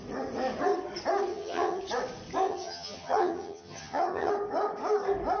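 Bully kutta (Pakistani mastiff) barking over and over, about two to three barks a second, with a steady whine running under the barks.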